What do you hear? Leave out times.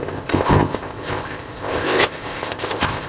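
Packaging being handled: a plastic bag rustling and a cardboard tool box being turned over and its flaps opened, in irregular bursts of crinkling with sharp clicks and taps.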